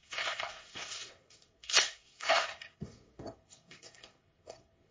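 Dry spaghetti being snapped by hand into a bowl: sharp cracks of breaking strands, the loudest at the start and about two seconds in, with the rustle of handled strands between, thinning to lighter clicks near the end.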